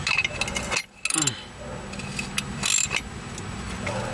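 Ratchet wrench clicking in three short bursts as it turns an inner tie rod tool, tightening a new inner tie rod onto the steering rack.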